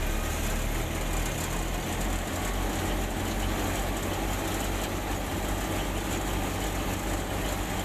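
Small motor driving a model wheat thresher through a tractor PTO shaft and belt pulleys, running steadily with a low hum under a dense whirring noise.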